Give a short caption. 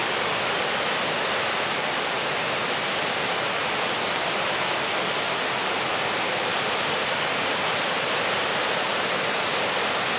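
River rapids and falls rushing: a steady, unbroken noise of fast whitewater.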